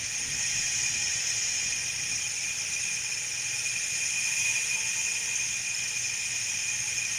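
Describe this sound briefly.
Compressed air hissing steadily from an air nozzle into a homemade soda-bottle smoker taped to a diesel truck's tailpipe, pushing cigar smoke through the exhaust for a smoke test to find an exhaust leak. The hiss is high-pitched and unbroken.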